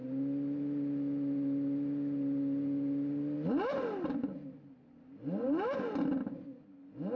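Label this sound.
car engine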